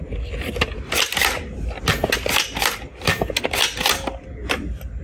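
Red plastic foam-dart toy blaster being handled and worked, its parts giving about a dozen sharp plastic clicks and clacks between about one and four seconds in.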